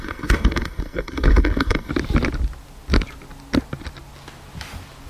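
Handling noise from a small camera being moved and set in place: a sharp knock about half a second in, a stretch of bumping and rustling, and another knock about three and a half seconds in.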